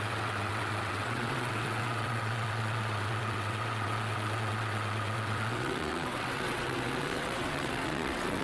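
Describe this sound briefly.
Diesel farm tractor engines running as a line of tractors drives past.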